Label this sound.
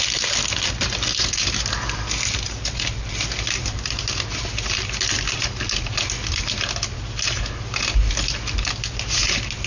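card pack wrapper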